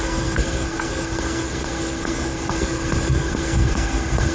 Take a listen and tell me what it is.
Sound effects > Objects / House appliances
METLImpt-Samsung Galaxy Smartphone, MCU Stake, Hammer, Hit, Tent, Vampire Nicholas Judy TDC
A hammer hitting a tent stake or staking a vampire.
hit, stake, foley, Phone-recording, tent, vampire